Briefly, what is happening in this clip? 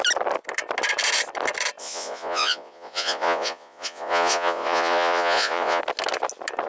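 Wrench working a rusty bolt on the anti-roll bar clamp of a Lada 2107's front suspension, giving squeaks and metal scraping in bursts with short pauses.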